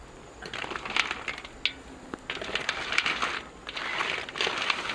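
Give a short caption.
Snails in their shells being stirred in a large iron wok over the fire.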